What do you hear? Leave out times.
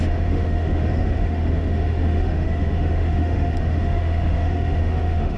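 Motorcycle engine running while riding along at road speed, heard on board with wind and road noise.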